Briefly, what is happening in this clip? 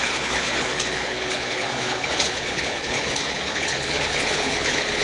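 Hailstorm.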